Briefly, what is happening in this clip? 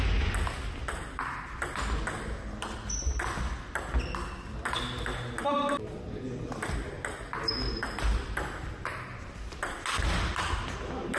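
Table tennis rallies: the plastic ball clicks off the bats, which are faced with medium-length pimpled and anti-spin rubber, and bounces on the table in quick back-and-forth runs, echoing in the hall.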